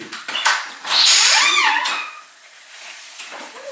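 A door being unlatched with a few clicks, then creaking for about a second as it swings open.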